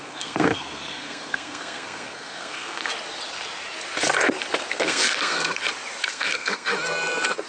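Footsteps in slides on the truck's perforated metal step and a run of knocks and clatter as someone climbs up into the cab.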